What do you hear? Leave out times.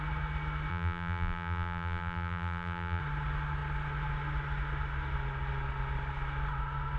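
Motorcycle engine slowing.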